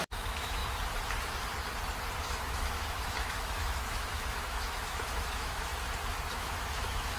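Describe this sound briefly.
Rain falling during a storm.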